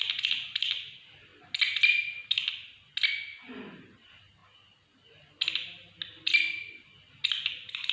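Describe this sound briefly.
Large green leaf-winged katydid (bush cricket) stridulating: loud, short rasping chirps in irregular groups of one to several, with pauses between.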